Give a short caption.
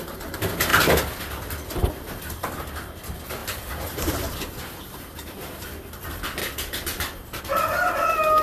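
Domestic pigeons cooing, with rustling throughout.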